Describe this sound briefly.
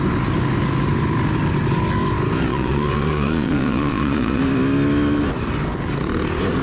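Motocross dirt bike engine running hard without a break, revving up and down, its pitch rising and falling several times.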